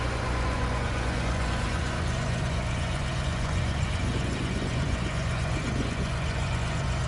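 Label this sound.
car engine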